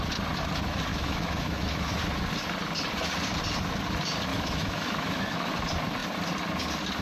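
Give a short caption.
Portable drum concrete mixer's engine running steadily with a low, even throb, with scattered clanks of metal pans and shovels as concrete is loaded into them.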